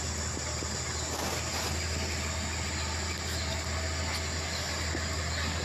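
Distant motor grader's diesel engine running as a steady low drone, under a steady high insect buzz. A brief rush of noise comes about one and a half seconds in.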